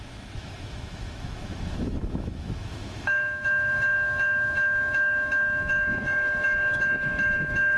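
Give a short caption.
Wind and a low rumble of an approaching freight train.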